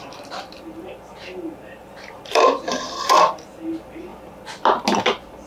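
A metal ladle scooping boiling water from a stainless steel pot, clanking against the pot, and pouring it through a canning funnel into a jar of raw-packed green beans. The loudest clatter comes in two spells, about two and four and a half seconds in.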